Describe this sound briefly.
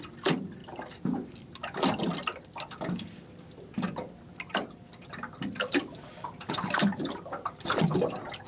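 Water slapping and lapping against the hull of a small aluminium boat, in irregular splashes of uneven strength.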